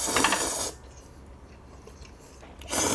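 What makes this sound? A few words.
eating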